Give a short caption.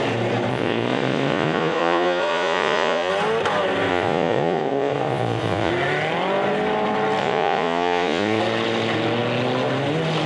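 Engines of several stock front-wheel-drive derby cars racing together, revving up and down over and over as they accelerate and lift, with several pitches rising and falling at once.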